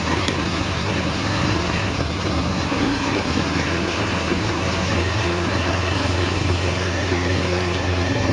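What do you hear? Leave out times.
Kawasaki EN 500 parallel-twin engine on the move, heard from the rider's seat with wind rush.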